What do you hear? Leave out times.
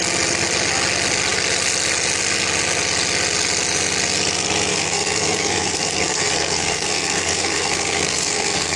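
Mud-bog pickup truck's engine running steadily as the truck crawls through a deep mud pit.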